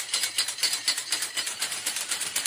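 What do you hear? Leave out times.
Shuttle powerlooms weaving cloth, running with a fast, rhythmic mechanical clatter.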